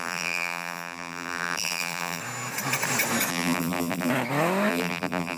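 Rally car engine approaching and passing at full speed on a forest stage, growing louder as it nears. The revs climb and drop sharply several times as it passes, with scattered sharp crackles.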